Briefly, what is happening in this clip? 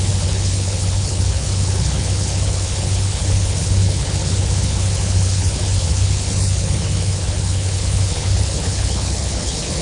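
Compressed-air spray gun hissing steadily as 2K clearcoat is sprayed onto a car panel, over a steady low hum from the spray booth's ventilation.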